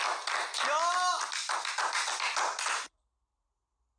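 A small group clapping their hands fast and together, with one voice shouting out about a second in. The clapping and shouting cut off suddenly about three seconds in.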